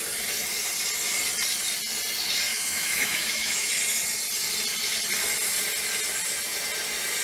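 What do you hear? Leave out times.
Air hissing out of an electric water heater's open safety (relief) valve as the drained tank fills with cold water.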